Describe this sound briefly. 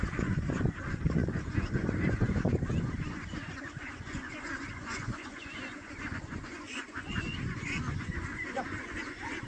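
A large flock of domestic ducks quacking all at once, a dense, continuous chatter of overlapping calls as the birds are driven along on foot.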